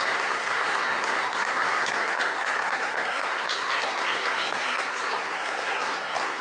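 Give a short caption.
Audience applauding.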